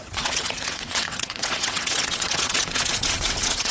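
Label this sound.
paper wrapper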